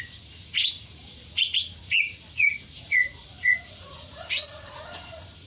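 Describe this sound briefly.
Caged greater green leafbird (cucak ijo) singing.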